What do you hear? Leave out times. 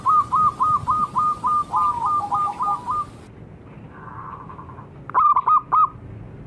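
Local zebra doves (perkutut) cooing: about nine phrases of quick, repeated notes, each ending in a lower falling note. Several birds call together, overlapping in two of the longer phrases. A low steady hum runs underneath.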